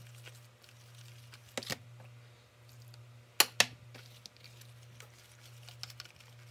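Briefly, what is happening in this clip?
Wire whisk mixing flour and water into pancake batter in a mixing bowl: a soft, wet scraping and squishing.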